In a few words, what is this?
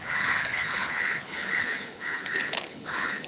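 crow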